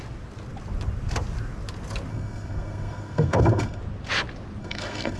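Hollow thumps and knocks in a canoe as a freshly shot carp is hauled in, three or four of them with the loudest about three and a half seconds in.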